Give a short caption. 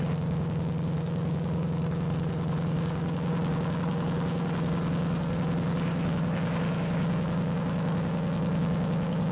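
A 2017 Mustang GT's 5.0 Coyote V8 idling steadily just after a cold start, through a Ford Performance cat-back exhaust, essentially a Borla S-Type with no resonator in the x-pipe. The exhaust is so loud that it is more than the microphone can handle.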